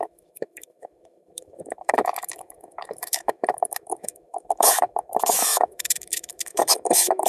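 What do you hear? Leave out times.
Plastic and metal parts of a Milwaukee M18 impact driver clicking, knocking and scraping as they are handled and fitted back together during reassembly.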